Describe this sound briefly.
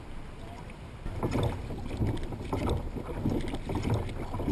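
Wind and water lapping against a plastic sit-on kayak.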